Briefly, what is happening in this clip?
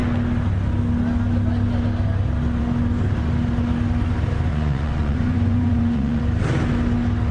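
Honda VFR1200X's V4 engine running at low speed as the motorcycle rides slowly up a steel ferry ramp and onto the vehicle deck.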